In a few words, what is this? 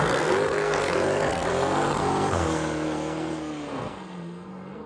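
car engine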